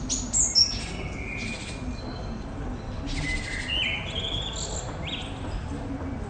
bonn altstadt, amsel - abendstimmung, mai 2003